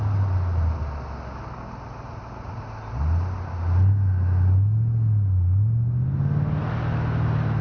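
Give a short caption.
Car engine heard from inside the cabin on an autocross course.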